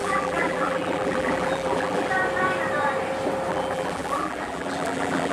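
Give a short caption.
Railcar running along the line, heard from inside the passenger cabin.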